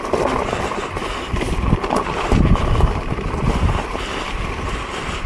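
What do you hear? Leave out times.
An electric unicycle being ridden over a rough off-road trail: continuous tyre and riding noise, wind buffeting the microphone in low gusts, and scattered clicks and knocks from the rough ground.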